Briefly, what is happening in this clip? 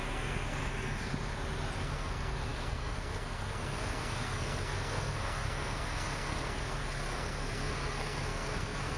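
Open-top double-decker bus running, its engine a steady low hum under the continuous noise of surrounding city traffic, heard from the open upper deck.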